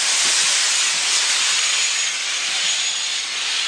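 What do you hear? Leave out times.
GWR 4144, a 5101-class Large Prairie 2-6-2 tank locomotive, giving off a steady loud hiss of steam as it passes close by, with a thin high tone over the hiss.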